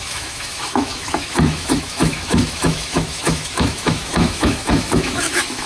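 Chef's knife chopping onion on a plastic cutting board: a steady run of quick knocks, about three or four a second, starting about half a second in and stopping near the end.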